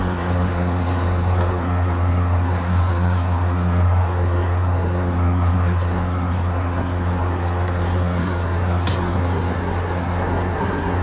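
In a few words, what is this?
traffic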